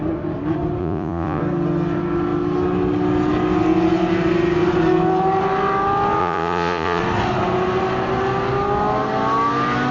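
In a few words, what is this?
race car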